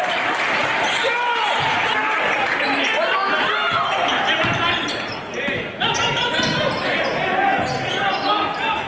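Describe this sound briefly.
Basketball being dribbled on a gym's hardwood court, with players and coaches calling out in the echoing gym.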